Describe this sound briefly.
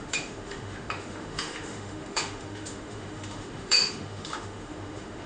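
Metal chopsticks and spoons clinking against ceramic bowls and plates during a meal.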